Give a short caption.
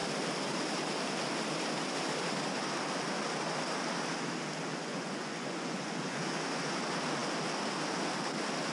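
Rushing mountain-creek water.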